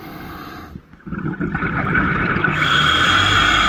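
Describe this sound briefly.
Scuba diver breathing through a regulator underwater: a long hissing inhale with a faint whistle in it.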